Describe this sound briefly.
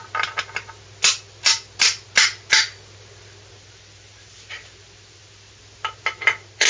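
A small hammer taps the iron and chip-breaker (osae-gane) of a Japanese kanna plane to set them. There are a few light taps.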